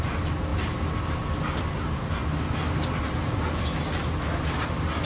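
Footsteps and scattered light clicks of walking over a steady low rumble, such as wind or handling on the microphone.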